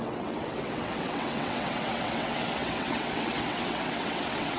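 River water pouring over a concrete spillway into churning white water: a steady rushing of falling water, growing a little louder in the first second or two.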